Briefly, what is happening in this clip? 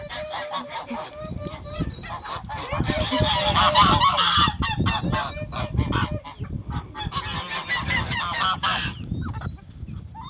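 Domestic geese honking among a farmyard flock of chickens and turkeys.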